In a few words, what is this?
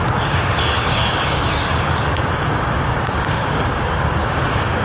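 breathing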